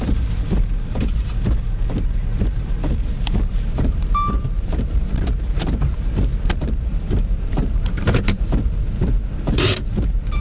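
Wind and rain on a storm-chase vehicle during a tornado: a loud, steady low rumble with many small taps throughout. Two short beeps, about four seconds in and again near the end, and a brief burst of hiss at about ten seconds.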